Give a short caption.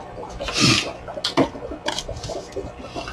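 Paper rustling and rubbing as small torn pieces of paper are handled and pressed down by hand onto a paper library pocket.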